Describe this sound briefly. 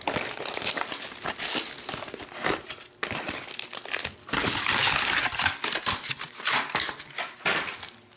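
Plastic shrink wrap and a foil trading-card pack wrapper crinkling and tearing as they are cut and ripped open by hand, in irregular rustling bursts.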